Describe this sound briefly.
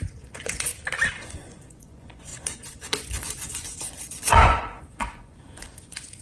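A chef's knife cutting a raw whole chicken open on a wooden cutting board: crunching through bone and cartilage and tearing of skin in scattered bursts, with sharp knocks of the blade or bird on the board.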